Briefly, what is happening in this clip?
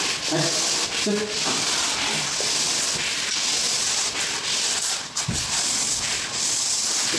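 Steady rubbing and scraping as vinyl wallpaper is swept flat against the wall with hands and a wallpaper smoother. There are a few dull thumps.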